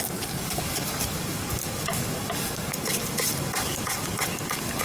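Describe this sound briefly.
A cleaver chopping garlic and red chili on a wooden cutting board.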